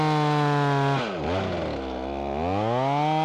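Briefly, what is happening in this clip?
Two-stroke chainsaw idling.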